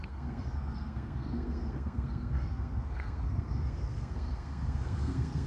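Small birds chirping: a faint string of short, high chirps repeating about every half second, over a low steady rumble.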